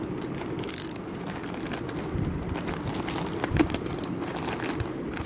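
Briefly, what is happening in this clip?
A plastic courier mailer bag being pulled and torn open by hand, with irregular crinkling, rustling and crackling snaps.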